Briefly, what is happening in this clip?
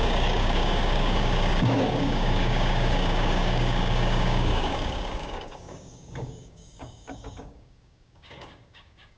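Kioti RX7320 tractor's diesel engine running as the tractor is driven.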